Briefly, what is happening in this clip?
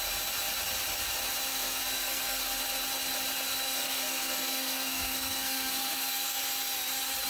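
Cordless drill running steadily at one speed as it bores a hole into a wooden stool top, with a steady motor whine.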